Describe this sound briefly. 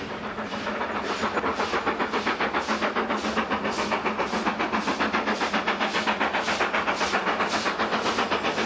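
Passing railway coaches rumbling by at close range, their wheels clicking over the rail joints.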